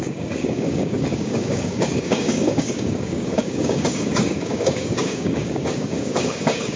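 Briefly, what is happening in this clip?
Garib Rath Express coach running on the rails: a steady low rumble with wheels clacking over rail joints.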